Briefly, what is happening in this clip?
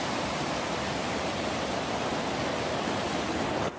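Fast alpine mountain stream rushing and splashing over boulders in whitewater: a loud, steady rush of water.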